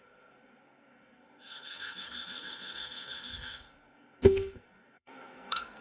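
Sandpaper on a handmade wooden sanding block rubbed quickly back and forth over a wooden board, a rhythmic scraping of about four strokes a second that lasts about two seconds. A single sharp knock with a short ringing tone follows, and a light metallic click comes near the end.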